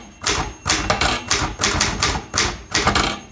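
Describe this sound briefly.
Zeta manual typewriter being typed on: runs of rapid key and typebar strikes broken by short pauses.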